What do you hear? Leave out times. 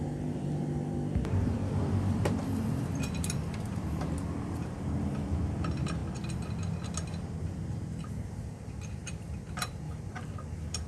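Scattered light metallic clicks and clinks of parts and hand tools being handled as the alternator mounting is fitted and tightened on a new fan belt, over a low steady background hum.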